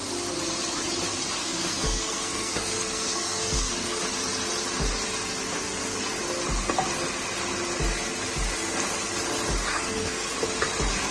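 Onion, garlic and tomato-paste masala sizzling in oil in an aluminium pot, a steady hiss, with soft low bumps every second or so as a nylon spatula stirs it.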